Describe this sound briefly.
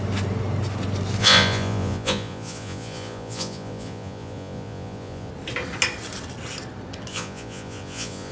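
Feeler gauge and wrench working at a small engine's valve rockers while the valve lash is being set: light metal scrapes and clicks.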